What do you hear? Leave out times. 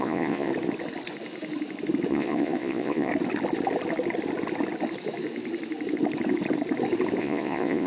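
Muffled underwater noise picked up by a submerged camera.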